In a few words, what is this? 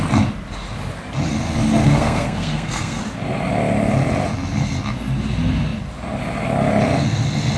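dog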